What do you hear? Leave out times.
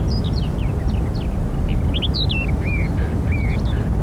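Small birds chirping faintly and continually in quick, short rising and falling chirps over a low steady background hum.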